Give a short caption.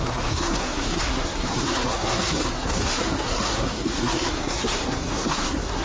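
Wind rumbling on the microphone over the hiss of rain and water on a flooded road.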